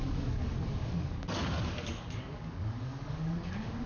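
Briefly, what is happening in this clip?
Electric tram running. Its motors whine and fall in pitch as it slows.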